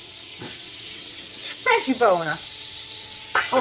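Pan of hot fat sizzling steadily on the stove.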